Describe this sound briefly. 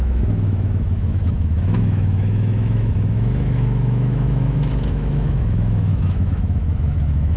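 Off-road vehicle engine running under way, its pitch rising and falling repeatedly as the throttle is opened and eased.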